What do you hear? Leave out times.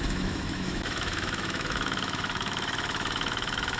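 Kubota RT155 walking tractor's single-cylinder diesel engine running steadily under load as it pulls a trailer of rice sacks through mud. The sound shifts abruptly several times.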